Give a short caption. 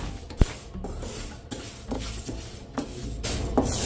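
Wooden spatula stirring dry split moong dal in a nonstick frying pan as it dry-roasts without oil: soft scraping and rustling of the lentils against the pan in repeated strokes.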